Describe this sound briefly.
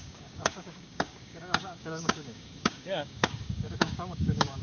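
Wood being chopped by hand.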